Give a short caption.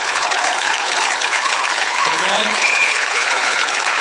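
Audience applauding steadily, dense clapping with a few voices carrying over it.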